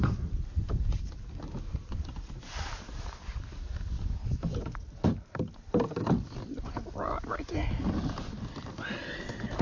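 Knocks and scrapes from a plastic fishing kayak and its gear being handled in shallow water, over a low rumble, with the sharpest knocks about halfway through and near the end.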